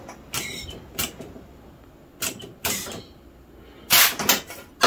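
Compressed air hissing in short blasts from a tire-inflator air chuck as it fills the rubber bladder of an expandable plumbing test plug toward 40 psi, with two louder blasts near the end.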